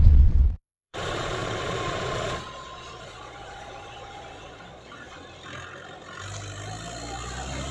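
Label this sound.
tractor engine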